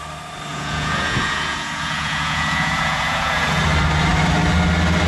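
Class 158 diesel multiple unit running along the platform, the rumble of its underfloor diesel engine growing louder from about three and a half seconds in as the train draws close.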